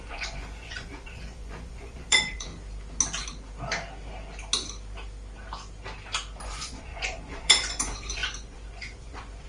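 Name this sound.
chopsticks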